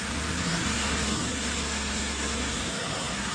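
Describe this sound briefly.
2019 Ford Ranger's 3.2-litre five-cylinder turbo diesel running.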